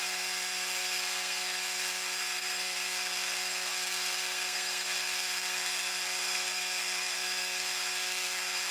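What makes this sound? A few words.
tractor engine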